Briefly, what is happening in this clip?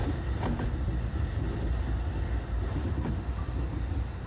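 Electric commuter train running at speed, heard from inside the front car: a steady low rumble of wheels on rails.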